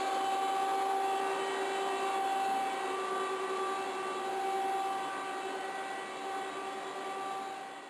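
Hydraulic power unit of a 1986 Okuma & Howa NC4PS CNC lathe running: the electric motor and pump make a steady hum with a constant whine. It fades out near the end.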